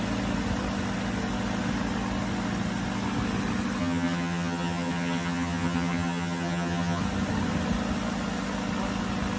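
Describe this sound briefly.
Microlight trike's engine idling steadily, with no change in pitch, while the aircraft waits on the ground before take-off.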